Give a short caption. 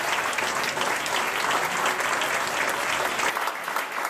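Large audience applauding, many hands clapping together.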